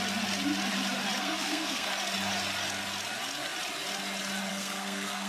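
Spectator crowd at a biathlon course: a steady wash of crowd noise, with a low steady tone held through most of it that breaks off briefly around the middle.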